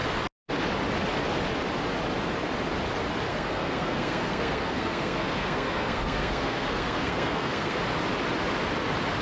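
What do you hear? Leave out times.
Steady rush of a fast mountain river running over stones.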